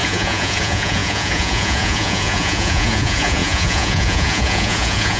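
Steady trickling of water into a garden pond, with a few low rumbles in the middle.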